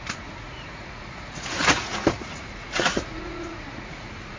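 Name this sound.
knocks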